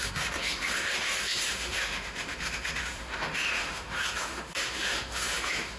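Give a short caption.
Scrubbing.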